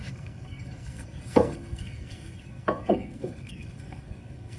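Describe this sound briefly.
Metal clanks of a steel pitman arm being knocked up onto the splined sector shaft of a steering box.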